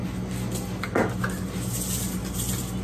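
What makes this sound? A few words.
kitchen containers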